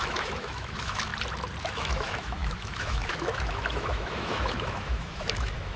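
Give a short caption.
Shallow sea water lapping and sloshing right against a camera held at the waterline, with many small, irregular splashes and gurgles.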